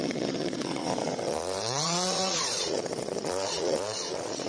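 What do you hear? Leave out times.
Ryobi 50cc two-stroke petrol chainsaw idling just after a cold start, with brief revs up and back down.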